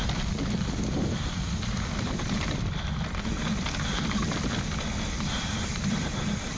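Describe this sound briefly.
Wind buffeting the microphone during a fast mountain-bike descent, over a steady rush and rattle of tyres and bike on a dirt trail.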